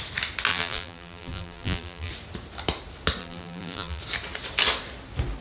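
Masking tape being picked at and peeled off a corrugated cardboard mailer: short scratchy rips and fingernail scrapes on the cardboard. The sharpest rips come about two-thirds of a second in and again near the end.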